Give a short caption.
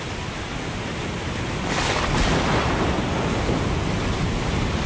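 Thunderstorm: a steady hiss of heavy rain with several sharp thunder cracks.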